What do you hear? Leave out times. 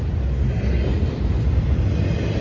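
Passing CSX freight train.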